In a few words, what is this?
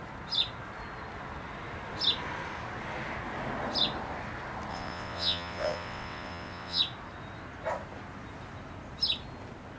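dog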